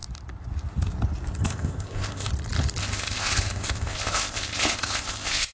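Crinkling and crackling of packaging as a boxed blush palette is handled and unwrapped, a dense run of small crackles that stops suddenly near the end.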